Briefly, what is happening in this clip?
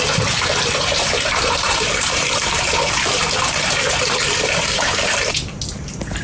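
Water from a tap pouring and splashing into a plastic basin already full of water.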